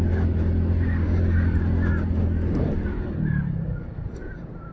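Hero HF Deluxe i3s motorcycle's small single-cylinder four-stroke engine running with a low, steady hum that drops away after about three seconds. Short bird calls repeat about twice a second over it.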